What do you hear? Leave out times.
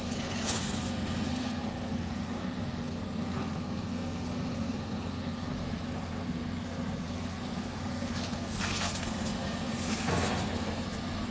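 Case CX220C hydraulic excavator's diesel engine running steadily under load while it digs, a low drone with a faint steady whine, broken by a few clunks of the bucket and soil.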